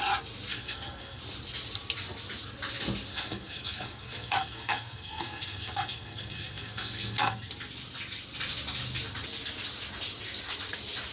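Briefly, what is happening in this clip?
Cashews and raisins frying in ghee and oil in a kadai, sizzling, while a steel ladle stirs them with many sharp clinks and scrapes against the pan.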